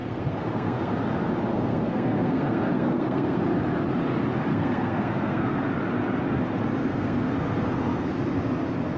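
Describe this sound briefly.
Jet airliner engines running.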